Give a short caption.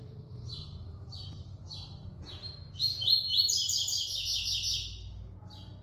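Caged male double-collared seedeater (coleiro) singing: scattered short high chirps between two loud, fast rattling phrases.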